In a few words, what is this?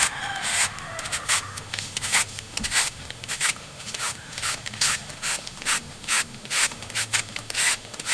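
vegetable peeler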